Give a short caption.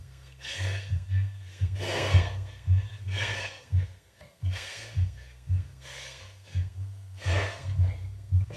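A man breathing hard and rhythmically through a set of barbell lifts.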